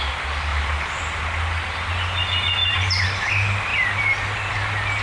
Rte de l'École du Tremblay, La Motte-Servolex, France - Près de la Leysse
Entre la Leysse et l'Avenue Verte. Un rossignol chante sous un grand platane.